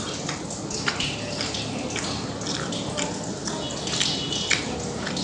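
A person chewing food close to the microphone: irregular soft mouth clicks and smacks.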